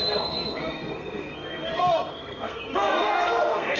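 Footballers' voices shouting across the pitch as play goes into the penalty area, loudest about two seconds in and again near the end. A short, steady referee's whistle sounds at the very start.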